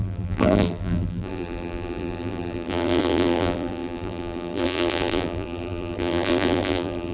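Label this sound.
arc welder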